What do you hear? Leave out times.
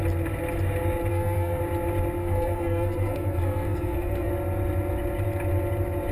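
Kramer 380 compact wheel loader's diesel engine running steadily as the machine pushes snow with its front plow blade, several steady tones sounding above the low engine note.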